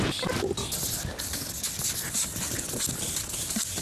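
1500-grit sandpaper on a sanding sponge rubbed side to side over a wet, oxidized plastic headlight lens: faint, repeated scuffing strokes, about two a second, as the yellowed surface layer is sanded off.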